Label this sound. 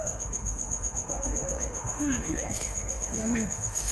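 cricket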